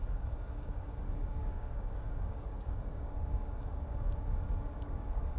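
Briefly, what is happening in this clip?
Distant diesel locomotives of an approaching loaded coal train, GE ES44AC and ET44AC units, heard as a heavy low rumble.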